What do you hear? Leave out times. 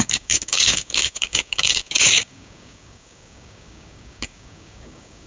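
Packaging of a Glico Pretz snack crinkling and rustling as it is torn open by hand.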